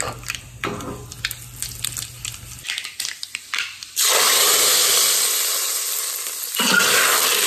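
Curry leaves and dried red chillies crackling with small pops in hot ghee in a small pan. About four seconds in comes a sudden loud sizzle as the hot ghee tempering hits the sambar; it dies away over a couple of seconds, then flares up again near the end.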